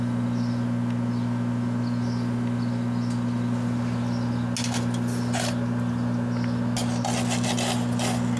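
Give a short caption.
Kenmore microwave oven started with a short keypad beep.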